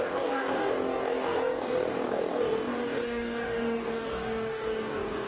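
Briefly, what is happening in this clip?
Beyblade Burst spinning top on its jagged plastic Sp driver, whirring as it spins and circles across the plastic stadium floor, with a steady whine that slowly falls in pitch.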